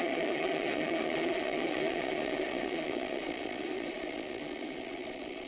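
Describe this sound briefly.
Rocket engine running from liftoff, heard from a camera on the rocket's own body.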